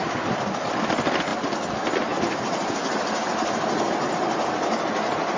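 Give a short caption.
Ride-on live steam 4-4-2 Atlantic locomotive and its riding car running along the track, with a steady noise from the moving train.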